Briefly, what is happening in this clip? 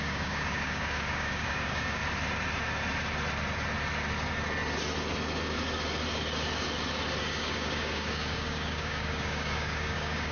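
Truck engine running steadily under way across a field, heard from inside the cab.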